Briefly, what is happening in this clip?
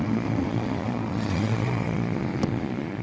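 Distant aircraft overhead: a steady, low rumbling drone.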